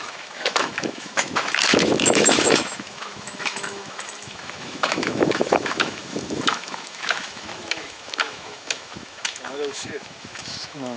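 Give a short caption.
Footsteps and handling noise from a camera carried by someone walking, with indistinct men's voices coming and going.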